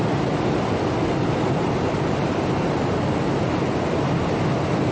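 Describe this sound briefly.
Many cam- and dobby-shedding water jet looms running together in a weaving hall: a loud, steady mechanical din in which no single loom's beat stands out.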